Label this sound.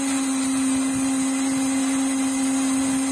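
mixer grinder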